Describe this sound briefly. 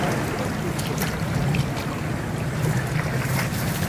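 Wind and water noise on an open pontoon boat, with a steady low hum underneath and a few light taps.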